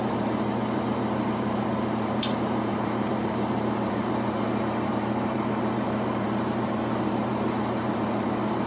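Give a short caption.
Steady low hum and hiss of room noise.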